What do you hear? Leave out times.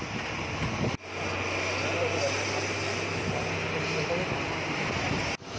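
Tata Hitachi hydraulic excavator's diesel engine running with a steady low hum.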